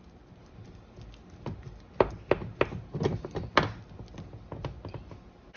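Wooden spoon knocking and scraping against an aluminium saucepan while stirring and mashing thick mashed potatoes to break up the remaining chunks. The knocks are irregular, loudest and most frequent from about one and a half to three and a half seconds in.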